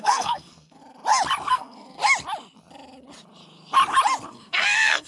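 An angry puppy barks and growls at close range, a sharp bark about once a second with a low growl between. Near the end comes one longer, drawn-out bark. It is defensive, warning-off barking from a cornered puppy showing its teeth.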